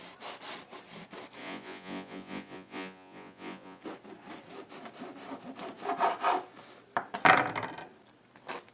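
Knife sawing back and forth through a freshly baked plaited bread loaf on a wooden cutting board, a quick run of rasping strokes. Louder scrapes come near the end as the slice is cut through and comes free.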